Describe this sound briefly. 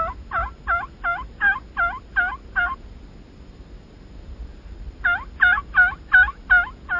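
Turkey yelping.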